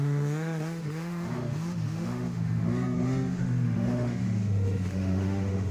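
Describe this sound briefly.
Off-road 4x4 engines revving hard, the pitch climbing and dropping again and again as the vehicles work up a dirt hill climb.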